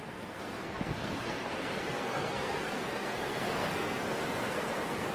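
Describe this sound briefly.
Ocean waves crashing and washing ashore.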